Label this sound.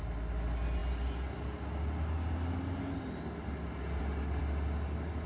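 excavator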